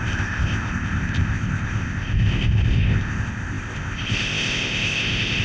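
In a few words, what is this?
wind noise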